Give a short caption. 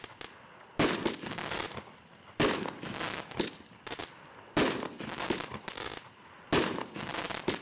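A 16-shot, 200-gram consumer firework cake firing its shots in steady succession.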